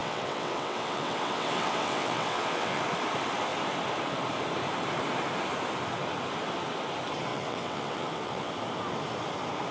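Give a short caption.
Ocean surf breaking and washing, with wind rumbling on the microphone.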